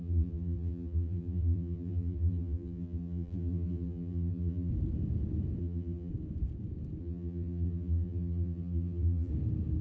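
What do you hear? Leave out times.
Jet airliner's cabin noise during the takeoff roll: the wing-mounted jet engines at takeoff power, a loud, steady rumble with a faint hum.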